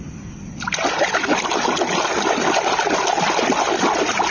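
A hand splashing and churning water in a tub, starting about a second in and going on steadily.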